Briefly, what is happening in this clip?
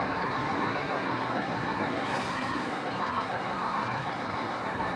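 A mobile crane's diesel engine running steadily.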